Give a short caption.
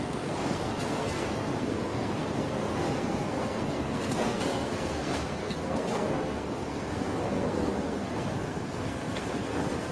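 Freight train of multilevel autorack cars rolling past at close range: a steady rumble of steel wheels on rail with scattered clicks from the wheels crossing rail joints.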